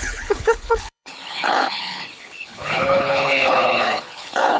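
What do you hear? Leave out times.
A hen on her straw nest making drawn-out, wavering calls: a short one.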